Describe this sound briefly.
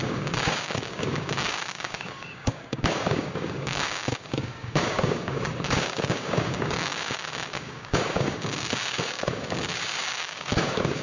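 A Bonfireworks 'Whispering Waves' 16-shot fireworks cake firing.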